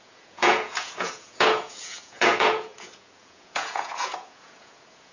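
Things being unpacked and laid on a glass tabletop: four short clattering bursts of knocks and paper rustle, about a second apart, from the router's paper manuals and accessories being set down and handled.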